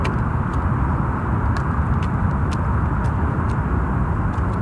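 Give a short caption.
A flock of geese honking.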